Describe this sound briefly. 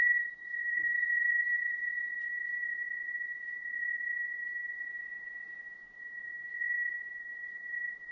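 Sonotest tuning fork ringing one steady high tone after a mallet strike, with a faint higher overtone.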